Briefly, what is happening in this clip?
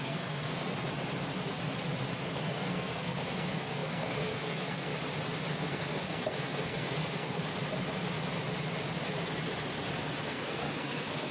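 Vibrating pan feeder running under load, its steel pan rattling with crushed stone, a steady loud noise with a low hum from the vibrator motor and plant machinery.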